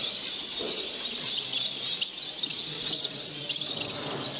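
Many caged show finches, zebra finches and Bengalese finches, calling at once: a dense, continuous chatter of short high chirps.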